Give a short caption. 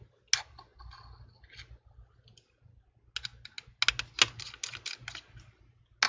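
Small tri-point screwdriver working the tiny screws out of an iPhone 11's internal metal bracket: runs of light, rapid clicks and ticks, with a few louder single taps.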